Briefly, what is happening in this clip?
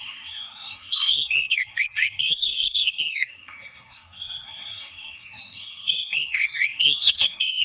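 Oriental magpie-robin singing loudly in four bursts of fast, sweeping whistled phrases, with softer twittering in between.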